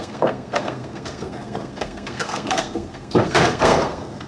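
Cardboard box with a stiff clear plastic window being handled and moved aside: a run of plastic crackles and light knocks, with a louder cluster between three and four seconds in.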